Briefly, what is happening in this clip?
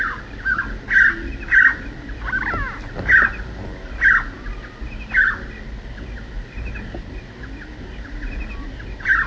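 Birds chirping and calling in a string of changing bursts. Quick high chirps come first.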